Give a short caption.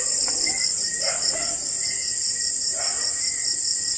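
Night chorus of crickets: a steady, rapidly pulsing high trill.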